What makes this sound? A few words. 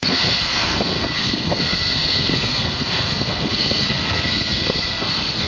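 jet engine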